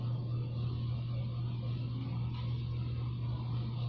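A steady low hum under a constant background hiss, unchanging throughout.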